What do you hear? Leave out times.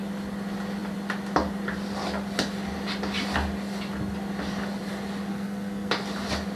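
A spatula scrapes and taps against a large stainless steel mixing bowl as a chocolate cream mixture is folded through, giving scattered soft scrapes and a few sharp clicks. A steady low hum runs underneath.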